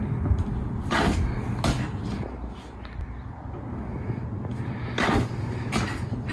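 Two pitched baseballs striking their target with a sharp smack, each followed by a lighter knock about 0.7 s later.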